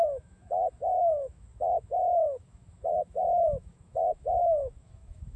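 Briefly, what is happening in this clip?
Spotted dove cooing.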